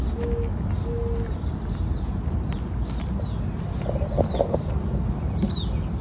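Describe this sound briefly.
Outdoor ambience with a steady low rumble and a cat crunching dry kibble in short, scattered bites.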